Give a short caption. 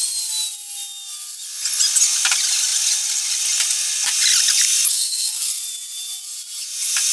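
Hand-ground HSS fly cutter on a horizontal mill cutting escapement teeth in a solid brass slug.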